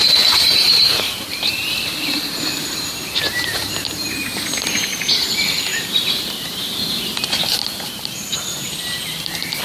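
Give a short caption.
Garden birds singing and chirping, many short high calls and trills scattered throughout, over a steady outdoor background with a few sharp knocks and some low rumbling.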